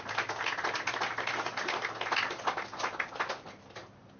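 Audience applauding with many hand claps, dying away about four seconds in.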